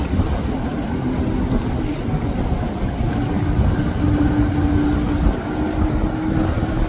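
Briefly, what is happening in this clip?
Wind rumbling on the microphone over choppy surf, with a small boat's outboard motor running steadily.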